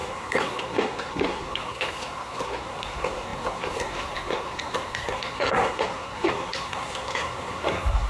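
Close-miked chewing of boiled chicken: irregular wet mouth clicks and smacks, the loudest about five and a half seconds in.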